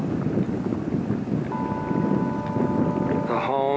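Wind rumbling on the microphone, steady throughout. A faint steady high tone joins a little before halfway, and a short pitched call sounds just before the end.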